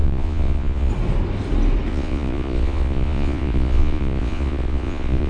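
Steady low rumble of a moving vehicle's running noise.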